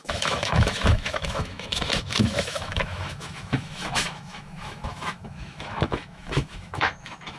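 A new Hutchinson Python folding mountain-bike tyre being unfolded and flexed by hand: irregular rustling and light knocks of rubber and bead, with one sharper knock about six and a half seconds in.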